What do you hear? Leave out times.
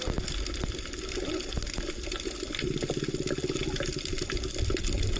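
Muffled water sound recorded underwater: a continuous low rumble and sloshing of moving water, with scattered sharp clicks.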